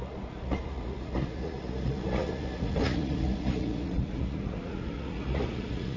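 Indian Railways passenger train coaches passing close by: a steady rumble with the wheels clacking over rail joints in irregular sharp knocks. The sound cuts off suddenly at the very end.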